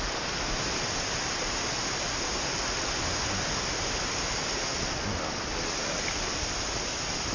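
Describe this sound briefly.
Small waterfall and creek rushing over rocks, a steady wash of falling water.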